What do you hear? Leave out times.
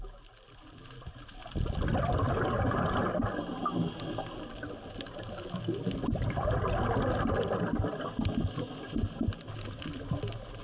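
Underwater rushing and bubbling: a scuba diver's regulator breathing.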